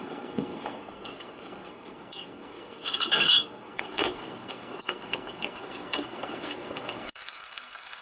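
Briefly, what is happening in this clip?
Metal parts of a Makita 1800 electric hand planer clinking, clicking and knocking as it is handled and taken apart by hand. The sound comes in several stretches joined by cuts, with the clicks coming fast in places.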